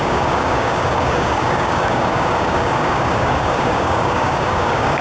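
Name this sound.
background noise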